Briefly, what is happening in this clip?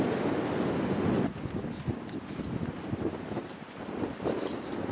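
Wind buffeting the microphone: a rushing noise that rises and falls, shifting abruptly in level a few times, with scattered faint clicks.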